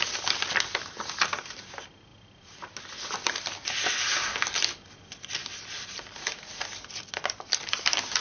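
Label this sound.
paper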